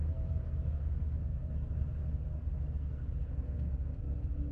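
Steady low rumble of a tourist road train rolling along a paved road: engine and tyre noise heard from inside an open-sided carriage.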